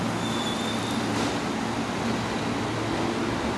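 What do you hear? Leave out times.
A 205-series electric commuter train pulling out of the station past the listener, its motors humming steadily. The wheels click over rail joints a few times as the cars go by.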